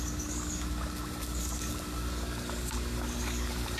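Water dripping and splashing faintly as an aquarium net is lifted out of and worked through a small pond tub, over a steady low hum. There is one sharp click about three seconds in.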